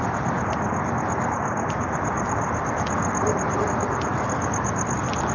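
Crickets chirping in a steady, high-pitched pulsing trill over an even low background rumble.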